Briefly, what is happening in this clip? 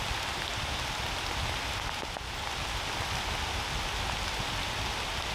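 Steady rain pattering.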